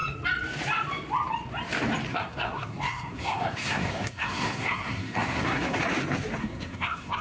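Young puppies whimpering and yelping in short, high, repeated cries, with a lull past the middle before more cries near the end; rustling and scuffing sounds run underneath.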